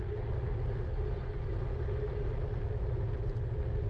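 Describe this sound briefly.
E-bike under way: a steady motor hum over a heavy low rumble of wind and road noise on the microphone.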